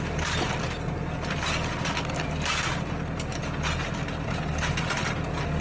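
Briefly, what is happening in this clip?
Tractor engine running steadily while a side-mounted vineyard hoe's three-disc attachment cuts through the soil between the vines, with irregular sharp clicks and knocks from the working discs and mechanism.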